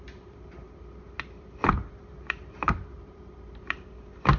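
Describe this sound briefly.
Irregular sharp clicks and knocks of hard plastic and metal parts being handled: a blender's motor assembly being shifted on its plastic base.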